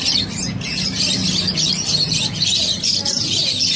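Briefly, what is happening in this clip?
Many caged lovebirds chirping and chattering together, a dense, unbroken run of overlapping high chirps.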